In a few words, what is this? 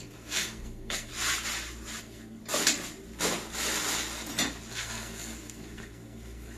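office chair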